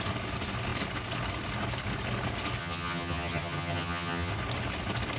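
Steady rain falling, with scattered drops ticking on nearby surfaces and a low steady hum underneath.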